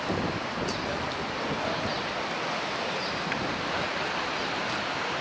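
Steady wind, an even rushing noise partly caught on the microphone, with no clear distinct events.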